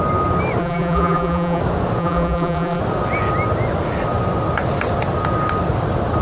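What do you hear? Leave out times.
Steady low outdoor rumble by a calm river.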